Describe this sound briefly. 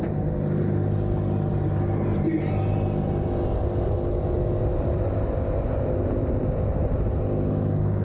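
Kriek Gladiator funfair ride running.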